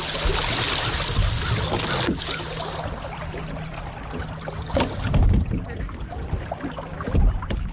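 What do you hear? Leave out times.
A bass boat coming off plane.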